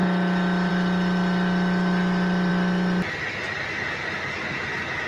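CNC lathe turning a steel bar. A loud, steady humming tone for about three seconds cuts off suddenly, and a quieter, steady machining noise with a faint high whine follows.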